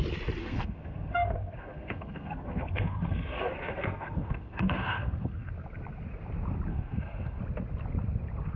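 Kayak paddle strokes splashing and knocking in choppy sea water over a steady rush of wind and water; the strokes stop about halfway through, leaving only the rush.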